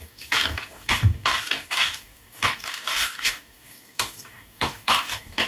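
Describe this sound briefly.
Metal spoon stirring a thick yogurt and cucumber tzatziki in a bowl: wet scraping with irregular clicks of the spoon against the bowl.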